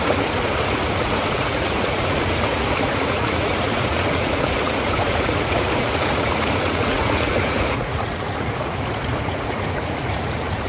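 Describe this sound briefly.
Small forest stream, swollen after days of heavy rain, rushing steadily over rocks in little cascades.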